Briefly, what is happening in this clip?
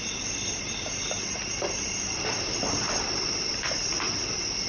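Chorus of chirping insects such as crickets: a steady high-pitched trill.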